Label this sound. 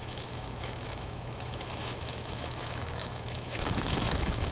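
plastic bag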